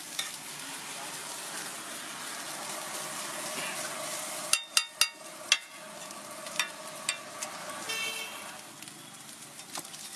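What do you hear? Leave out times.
Scrambled egg frying and sizzling on a hot griddle, stirred and chopped with a metal spatula that scrapes and taps the pan over and over.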